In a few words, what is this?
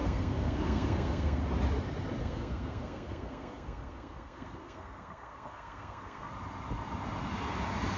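train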